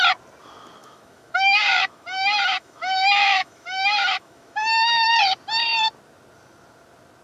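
A series of seven shrill, drawn-out whining animal calls, each about half a second long with short gaps between, the pitch rising and falling slightly within each call.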